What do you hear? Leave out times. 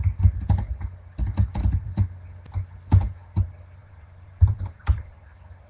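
Typing on a computer keyboard: runs of keystrokes in short bursts, with brief pauses between them.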